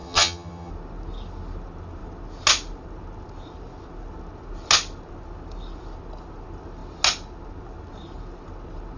Sound effects > Objects / House appliances
OBJMisc-Blue Snowball Microphone, CU Clapperboard, Hits Nicholas Judy TDC
'And action!', Multiple clapperboard hits.